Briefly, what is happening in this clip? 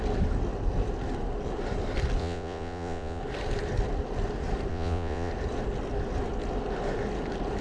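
Wind rushing and buffeting on the camera microphone of a moving bicycle, over the steady rolling noise of its tyres on an asphalt street.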